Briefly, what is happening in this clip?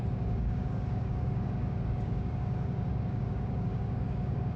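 Scania K410EB6 coach with Caetano Levante 3 body heard from inside the passenger cabin while under way: a steady low diesel drone with road noise and an even, steady hum above it, with no change in speed or gear.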